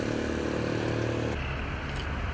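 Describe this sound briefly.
Street traffic: road vehicles with engines running and tyres on the road as they drive past, among them a motorhome.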